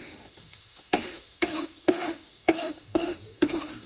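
A spatula stirring and scraping food around a wok in short, even strokes, about two a second.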